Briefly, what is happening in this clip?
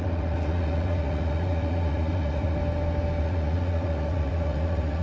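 DAF DB250 double-decker bus on the move, heard from inside the lower deck.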